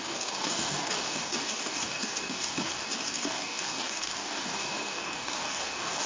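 Water splashing and sloshing as large fish thrash in a seine net and workers wade among them: a steady wash of noise broken by many small, sharp splashes.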